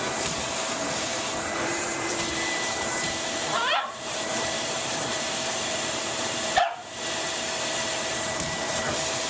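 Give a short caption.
Vacuum cleaner running steadily through its hose, a constant rushing suction with a steady motor whine.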